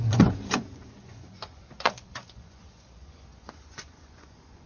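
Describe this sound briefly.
Hyundai 5-ton truck's cab door being handled and opened.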